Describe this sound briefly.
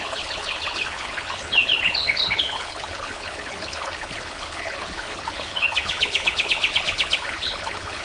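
Small songbirds chirping.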